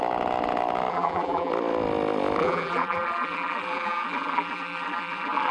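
Small gas engine of a stand-up motor scooter revving for a burnout, its pitch climbing sharply about two and a half seconds in and held high to spin the rear wheel against the pavement.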